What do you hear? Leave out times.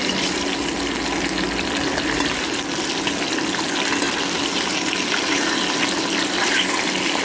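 Magur catfish steaks sizzling steadily as they shallow-fry in hot oil in a steel pan.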